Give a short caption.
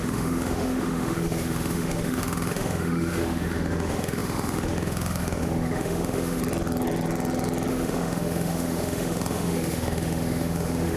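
Lawn mower engine running steadily at constant speed.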